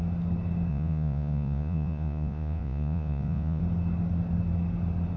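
Steady low machine hum with a constant tone, even in level throughout.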